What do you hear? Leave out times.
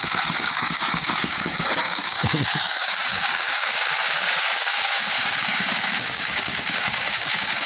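Small World Toys Catch of the Day toy fishing set clicking rapidly and continuously, a dense mechanical ratcheting rattle.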